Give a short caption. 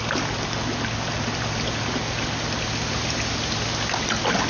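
Pond water trickling and splashing steadily, with a few short, sharp splashes as koi and goldfish take floating food pellets at the surface.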